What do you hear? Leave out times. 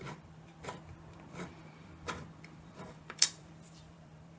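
Allen key turning a bolt into a desk chair's chrome armrest frame in short strokes.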